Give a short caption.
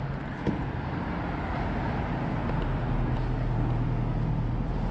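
Street traffic: a car's engine and tyre noise grow steadily louder as it approaches along the road.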